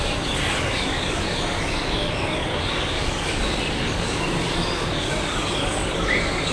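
A flock of birds chirping noisily, many short high falling calls overlapping, over a steady low background rumble.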